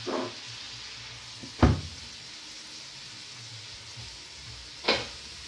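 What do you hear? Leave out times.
Minced meat and peppers sizzling in a pot on the stove, a steady hiss throughout. Over it come several knocks and clatters.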